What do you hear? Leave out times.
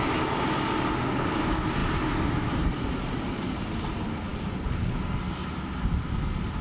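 CLAAS Mega 204 Dominator combine harvester running steadily while cutting and threshing wheat: an even engine and machinery hum with a few held tones.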